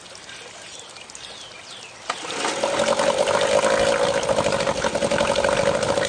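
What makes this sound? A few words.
outboard motor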